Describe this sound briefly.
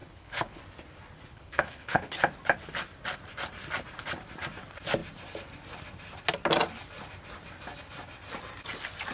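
Cleaver chopping a banana flower into fine shreds on a wooden chopping board.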